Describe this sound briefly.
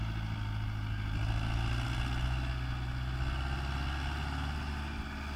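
Kubota MU4501 tractor's four-cylinder diesel engine pulling a heavily loaded trolley.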